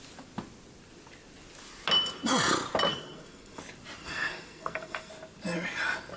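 Metal clinks and clanks of tractor hitch hardware handled by hand: small clicks, then two loud clanks about one and a half and two and a half seconds in, the first one ringing briefly.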